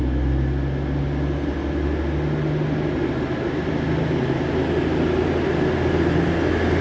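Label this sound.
train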